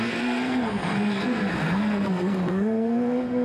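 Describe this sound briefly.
Rally cars driven flat out on a gravel stage, one after another: a high-revving engine note climbs through the gears and drops with each shift or lift.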